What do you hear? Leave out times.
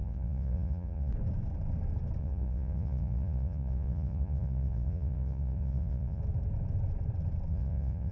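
Light aircraft's piston engine and propeller droning steadily, heard inside the cockpit, with most of the sound low down and no change in pitch.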